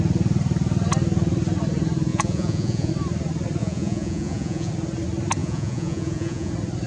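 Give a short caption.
Steady low rumble of a running motor, growing louder through the clip.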